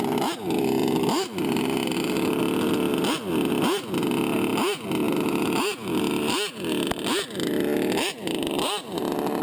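Large-scale RC car's small two-stroke engine revving hard, its pitch rising and falling in repeated surges about once a second as the car is driven.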